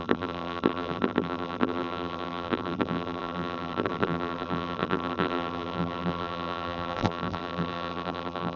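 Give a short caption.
Distant fireworks going off about 2 km away.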